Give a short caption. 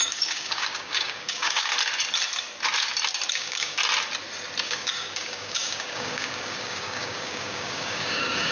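Clams clattering and clinking against each other and a metal bowl as they are tipped into a clay pot and shifted by hand: many quick clicks with an occasional ringing clink.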